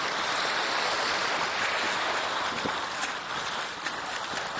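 Shallow sea water splashing and churning as a snorkeler swims face-down, kicking his feet at the surface, with scattered sharper splashes.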